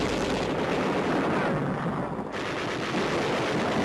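Belt-fed machine guns firing sustained, rapid bursts that run together into continuous gunfire.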